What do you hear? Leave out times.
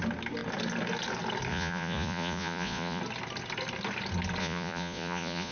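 Water pouring steadily from a pinched-shut plastic fish shipping bag into a plastic bucket, as the bag is drained and the fish is kept inside.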